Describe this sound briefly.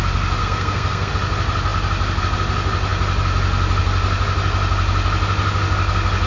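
Ford F-350's diesel V8 running steadily at idle while the pickup creeps backwards.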